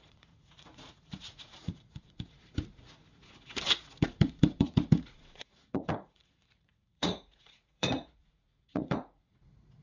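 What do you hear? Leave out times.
Masking tape being pulled off the roll, torn and smoothed down by hand: rustling and crinkling, a quick rattling run as tape unrolls.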